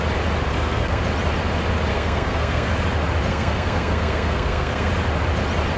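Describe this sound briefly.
Steady outdoor background noise, a constant low rumble with hiss, like passing traffic.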